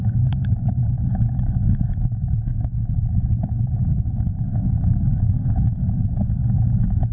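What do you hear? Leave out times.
Steady low rumble of wind buffeting and tyre noise on a mountain bike's action camera riding fast along a muddy trail, with scattered sharp clicks and rattles as the bike goes over bumps.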